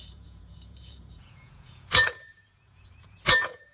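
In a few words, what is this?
hammer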